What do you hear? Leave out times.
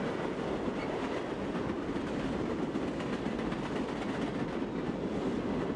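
Freight train cars rolling past: a steady rumble of steel wheels on rail, with irregular clicking from the wheels.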